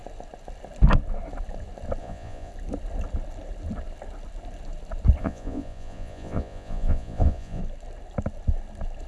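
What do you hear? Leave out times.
Underwater ambience heard through a waterproof camera housing: a steady, muffled wash of water.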